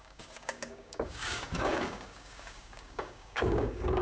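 Black plastic BMW M50 intake manifold being handled on a wooden workbench: a scrape of plastic on wood about a second in, then a heavy knock and rumble near the end as it is set down.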